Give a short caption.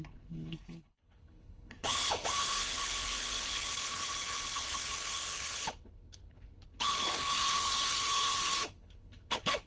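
Pneumatic air ratchet spinning in repeated runs, a steady whine over the air noise, as it backs out the bolts of a Toyota 2AR-FE engine's lower crankcase.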